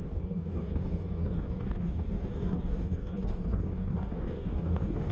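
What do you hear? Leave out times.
Steady wind rumble on the microphone of a camera carried on a bicycle at racing speed, low and unbroken.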